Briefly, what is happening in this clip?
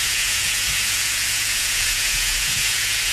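Steady sizzling of surimi gulas, prawns, mushrooms and ham sautéing in olive oil in a frying pan.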